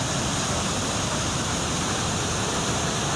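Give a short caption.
Water pouring through a dam's open spillway gates and crashing down the concrete chute into the river: a loud, steady rushing with no let-up.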